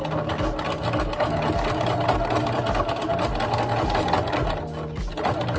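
Domestic sewing machine running in free-motion mode with the feed dogs dropped, stitching steadily through lace appliqué. It eases off briefly about four and a half seconds in, then picks up again.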